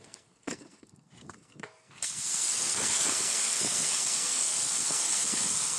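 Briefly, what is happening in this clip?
Pressure-washer jet spraying a car's seats and floor, a loud steady hiss of water.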